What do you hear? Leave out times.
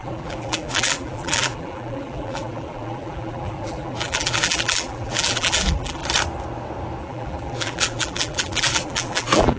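Plastic 3x3 speed cube being turned fast in a timed solve: rapid irregular clicking and clacking in quick runs of turns.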